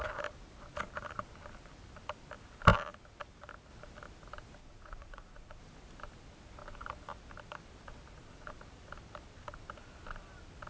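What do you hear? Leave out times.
Handling and movement noise on a gear-mounted action camera: steady rustling and light patter.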